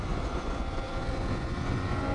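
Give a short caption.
Triumph Daytona 675R's three-cylinder engine accelerating, its pitch climbing.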